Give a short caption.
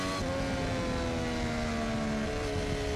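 Triumph Street Triple RS's 765 cc three-cylinder engine through an Arrow exhaust, heard from the rider's seat on the move.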